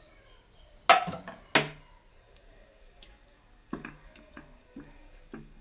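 A spatula knocking and scraping against a steel plate while thick, sticky halwa is spread and pressed flat: two sharp clacks about a second in, then a run of softer taps.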